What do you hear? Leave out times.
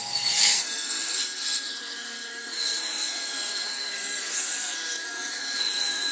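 Table saw ripping spalted maple: a steady blade whine over the rasp of the wood being cut, changing abruptly a few times between passes.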